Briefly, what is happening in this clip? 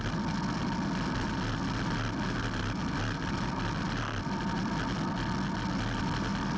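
Steady wind rush and tyre noise from a road bike coasting fast downhill on asphalt, with wind buffeting the bike-mounted camera's microphone. Under the rush sits a constant low hum and a thin steady whine.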